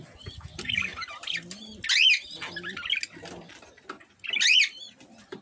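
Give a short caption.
Caged budgerigars, a cockatiel and lovebirds calling and chattering together.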